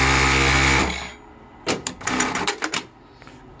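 JUKI DDL-9000C F-type industrial lockstitch sewing machine running at full speed through a programmed 70-stitch seam, a steady whir lasting about a second that stops abruptly. About a second later come a few sharp clicks.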